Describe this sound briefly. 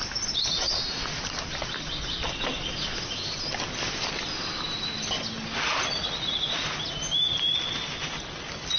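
Small songbirds singing in woodland, short high chirps and trills coming and going. Between them, light clicks and a brief scrape from wood and a knife being handled.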